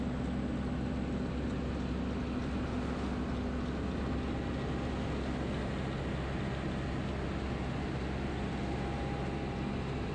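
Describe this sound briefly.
John Deere 6430 tractor's six-cylinder diesel engine running at a steady speed while it tows a beach-cleaning machine, mixed with the mechanical noise of the cleaner's sieve conveyor working through the sand.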